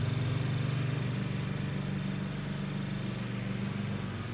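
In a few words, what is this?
lawn mower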